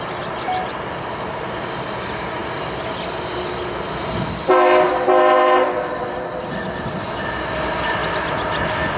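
Horn of an approaching CSX diesel freight locomotive sounding two blasts about four and a half seconds in, a short one followed straight away by a longer one, over the steady rumble of the train drawing nearer and growing slowly louder.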